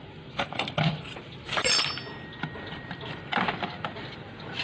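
Metal tools knocking and clinking against a Yamaha NMAX's engine side cover as it is pried loose with a screwdriver: four sharp knocks about a second apart, the one about two seconds in ringing briefly.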